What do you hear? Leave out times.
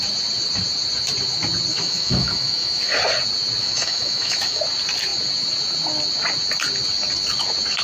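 Crickets chirring steadily, with scattered short clicks and taps from rice being mixed by hand in a steel bowl and eaten.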